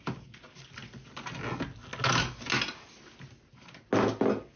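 Power supply cable connectors being unplugged from a desktop PC's motherboard and the cables handled: a few short rustling clicks, strongest about two seconds in and again near four seconds.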